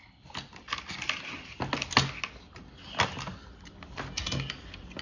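Scattered clicks and taps of toy cars being handled and set into a plastic toy race track and its launcher.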